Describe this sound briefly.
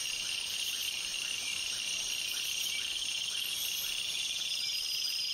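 Night insects chirping: a constant high trilling.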